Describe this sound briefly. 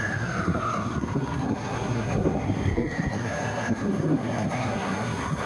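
Emergency-vehicle siren on a slow wail.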